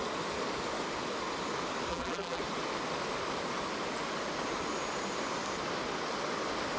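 River current rushing steadily around a wading angler: a continuous, even sound of flowing water.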